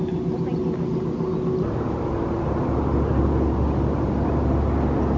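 A low, steady engine drone that grows louder and deeper about one and a half to two and a half seconds in.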